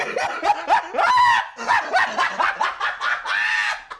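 A quick run of loud, high-pitched dog-like barks and yelps, with two longer drawn-out cries among them.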